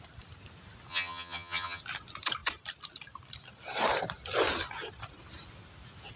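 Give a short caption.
Small water plips and drips at a flooded eel hole as the fishing line is jiggled in it. They come as scattered short sharp clicks in small clusters of a few at a time, with quiet between.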